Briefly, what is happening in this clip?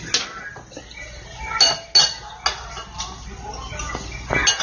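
Metal kitchen utensils clinking, knocking and scraping against a pot and dish as cooked chicken is lifted out and handled. The clanks are irregular.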